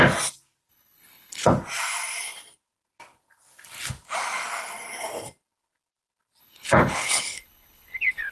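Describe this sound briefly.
Chef's knife slicing through white button mushrooms and knocking down onto a wooden cutting board, about a dozen separate chops at an uneven pace.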